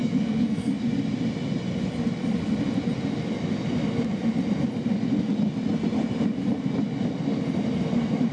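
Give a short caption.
Freight trains of bogie tank wagons rolling past at speed: a steady rumble with a rapid clatter of wheels over rail joints.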